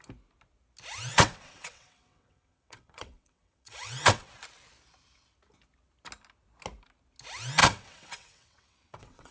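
Porter-Cable 20V cordless 18-gauge brad stapler firing three times, a few seconds apart, driving one-inch staples into wood. Each shot is a short rising whine that ends in a sharp crack.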